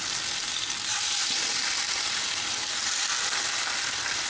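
Marinated carp steaks sizzling as they shallow-fry in hot oil in a pan. The hiss swells twice, about a second in and again after three seconds, as more pieces go into the oil.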